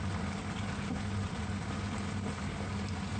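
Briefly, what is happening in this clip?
Pan of chicken menudo stew simmering and sizzling on a gas stove: a steady hiss.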